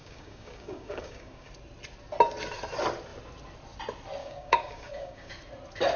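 Wooden spatula stirring and scraping jackfruit pieces through a thick spiced yogurt masala in a metal pressure cooker pot. Several separate scraping strokes, the loudest about two, four and a half and five and a half seconds in, some with a short ring off the pot.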